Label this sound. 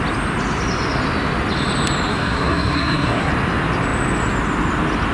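diesel train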